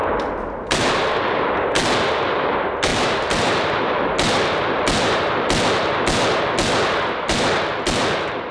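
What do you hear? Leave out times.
PTR 91 A3S roller-delayed rifle in 7.62x51/.308 firing in semi-automatic strings. A few spaced shots come first.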